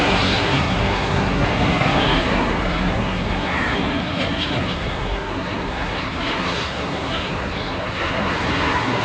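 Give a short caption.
Surf washing onto a sandy beach: a steady rush of breaking waves.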